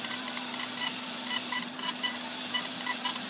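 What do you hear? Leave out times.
60-watt LaserPro CO2 laser engraver raster-engraving glass: a fast, even mechanical rattle from the head running back and forth, over a steady hum.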